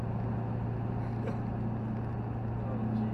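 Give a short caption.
Steady low drone of a Duramax LB7 6.6-litre V8 turbodiesel pickup cruising at highway speed, heard from inside the cab as engine and road noise together.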